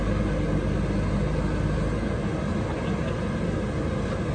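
JCB 3DX backhoe loader's diesel engine running steadily as the machine works its backhoe arm, a low, even rumble under the steady rush of flowing river water.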